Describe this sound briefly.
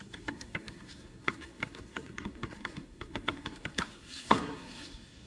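Hand ratchet clicking in quick runs while the bolts of an Oliver 1550 tractor's steering box top cover are loosened, among scattered metal clinks and scrapes of tools and parts.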